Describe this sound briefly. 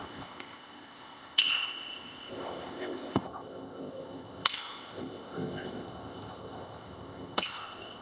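Metal baseball bat striking tossed balls in batting practice.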